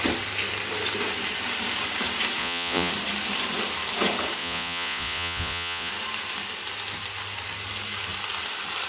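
Sliced mushrooms, peppers and red onion sizzling steadily in oil in a frying pan, sautéing at medium heat. A few brief knocks come in the first half.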